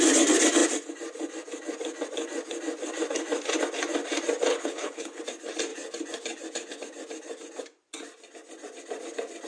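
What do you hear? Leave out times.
A steel chisel held in a homemade wooden sharpening jig with a roller is pushed rapidly back and forth over sandpaper, its bevel scraping against the abrasive in quick strokes.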